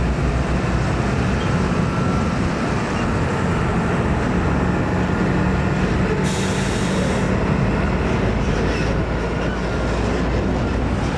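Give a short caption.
Heavy diesel tractor-trailer trucks passing slowly, with engine running and tyres rumbling.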